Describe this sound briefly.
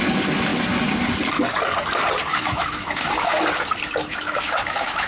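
Water running steadily, as from a hose pipe, while a small child splashes and slaps the water in a plastic tub.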